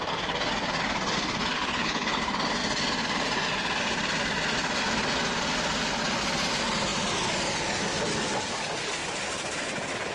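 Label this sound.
steam train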